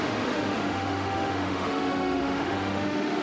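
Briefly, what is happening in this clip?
Northern Class 156 diesel multiple unit's underfloor diesel engines running with a steady low hum as the unit moves past at close range.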